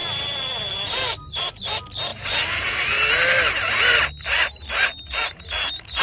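Handheld power drill driving Phillips screws through steel corner brackets into a wooden frame, its motor whine rising and falling with the load in two longer runs, then a quick series of short bursts in the last two seconds.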